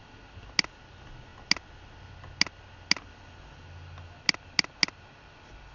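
Computer mouse button clicking seven times at uneven intervals, sharp separate clicks, three of them close together near the end.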